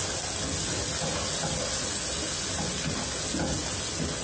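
Onions and ginger-garlic paste sizzling in hot ghee in a kadai, with a steady hiss, while a spatula stirs and scrapes through them.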